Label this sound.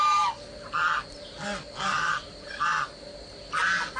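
goose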